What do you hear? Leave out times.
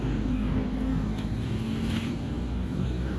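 Jet airliner passing overhead after take-off.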